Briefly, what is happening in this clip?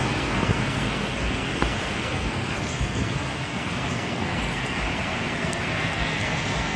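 Steady low rumble and hiss of wind on a handheld camera's microphone while walking outdoors, with faint voices of people nearby.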